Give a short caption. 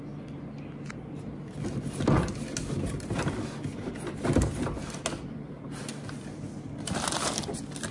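Plastic packaging crinkling and rustling while plastic sink parts are handled, with several hollow knocks as parts are moved and set down.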